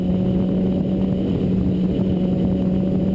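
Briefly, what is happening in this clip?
Sport bike's inline-four engine running at a steady cruise under wind rush. Its note holds even for most of the stretch.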